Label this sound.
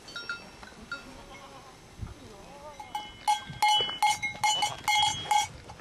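goat bells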